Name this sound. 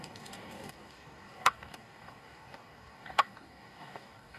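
knock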